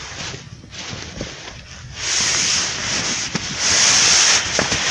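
Rustling, rubbing noise in two stretches, the louder one about three and a half seconds in, with a few faint ticks.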